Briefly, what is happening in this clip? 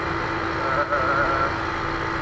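Automatic motor scooter's small engine running steadily while cruising.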